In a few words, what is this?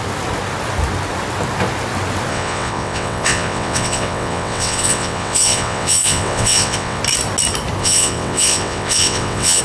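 ratchet wrench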